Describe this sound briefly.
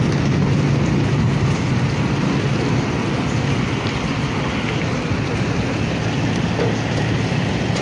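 Steady rain during a thunderstorm.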